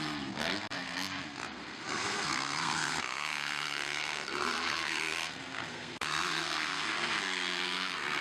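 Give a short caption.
Several motocross dirt bikes racing on a dirt track, their engines revving up and falling away again and again as they accelerate out of and brake into the turns.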